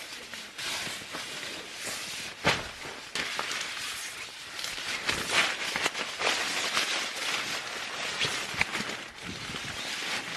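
Nylon tent fabric and an inflatable sleeping pad rustling and crinkling as they are handled and pushed into place, with one sharp snap about two and a half seconds in.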